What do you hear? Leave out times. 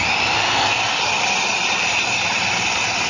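Handheld circular saw cutting through an MDF sheet: a steady high whine over the noise of the cut.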